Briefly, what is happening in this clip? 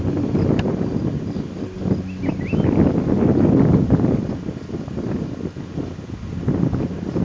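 Wind buffeting the microphone in repeated gusts that swell and fade.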